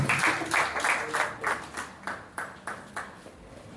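Applause from a small audience: many people clapping at once, dense at first, then thinning to a few scattered claps that die out shortly before the end.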